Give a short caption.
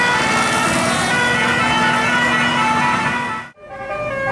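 Tour bus telolet horns, multi-tone horns playing a continuous tune of stepped, held notes.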